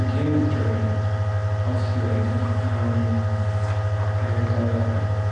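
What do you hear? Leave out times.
A loud, steady low hum runs through the recording without a break. Above it, a faint, slow run of shifting notes comes and goes.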